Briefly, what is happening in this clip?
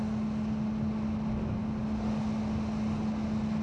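Steady wind and sea noise on the open deck of a Great Lakes freighter in heavy weather, over a constant low hum.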